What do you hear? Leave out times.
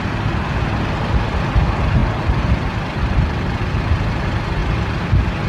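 Steady low rumble of vehicles and street traffic.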